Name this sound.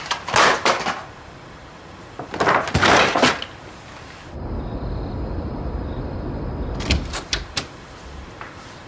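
paper bag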